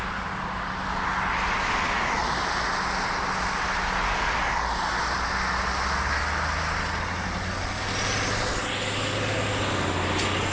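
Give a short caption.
Traffic passing on a wet highway.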